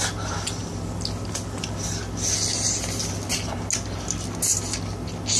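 Boiled crab being picked apart and eaten by hand: scattered small clicks and cracks of shell, and a short sucking sound about two seconds in as meat is drawn from a shell, over a steady low hum.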